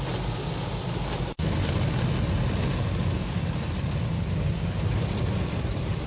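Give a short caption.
Automatic soft-cloth car wash heard from inside the car: water spray and spinning cloth brushes washing over the body and windows as a steady rushing noise.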